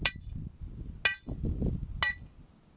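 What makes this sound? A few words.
hammer on drill rod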